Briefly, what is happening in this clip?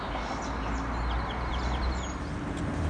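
Outdoor ambience: small birds chirping faintly and repeatedly in trees over a steady hiss.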